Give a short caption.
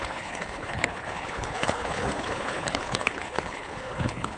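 Rain of large drops pattering steadily.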